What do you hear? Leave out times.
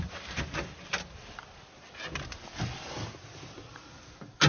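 Handling noise: scattered clicks and knocks.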